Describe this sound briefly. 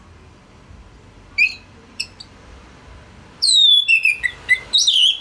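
Orange-headed thrush singing in quick phrases of high whistled slurs and trills.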